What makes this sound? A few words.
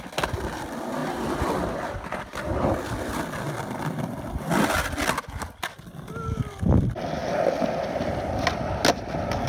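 skateboard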